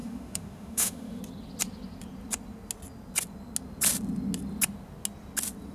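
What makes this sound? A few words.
ferro rod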